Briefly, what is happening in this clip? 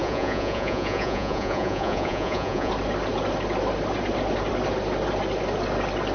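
Steady running and trickling water of the aquarium's water circulation, over a low steady hum.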